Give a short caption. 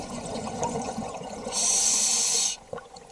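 Scuba diver breathing through a regulator underwater.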